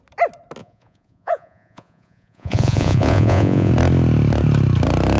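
Single-cylinder four-stroke engine of a Kawasaki KLX pit bike starting abruptly about two and a half seconds in, then running at a steady idle with a slight rise in revs near the end.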